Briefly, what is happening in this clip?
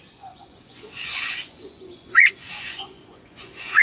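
Red-whiskered bulbul singing.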